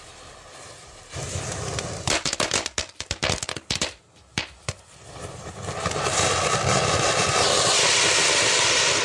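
Diwali firecrackers set off by a burning matchstick chain: a rapid run of sharp cracks and pops for a couple of seconds, then a cone fountain cracker (anar) hissing steadily as it sprays sparks for about four seconds, stopping suddenly near the end.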